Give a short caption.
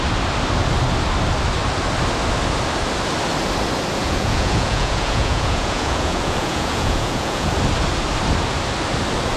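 Waterfall pouring onto rocks close by: a loud, steady rush of falling water, with an uneven low rumble beneath it.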